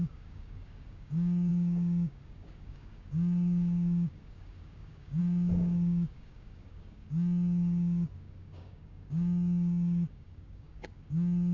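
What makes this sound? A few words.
mobile phone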